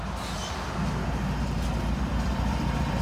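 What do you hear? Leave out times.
Union Pacific auto-rack freight train passing close by: the steady rumble of its diesel locomotives gives way to the rumble and rattle of the auto-rack cars rolling over the rails.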